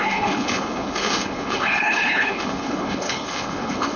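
A domestic cat meowing, begging for the fried fish it has smelled: the end of one meow about half a second in, then a second meow about two seconds in. Light clicks of eating come between the meows.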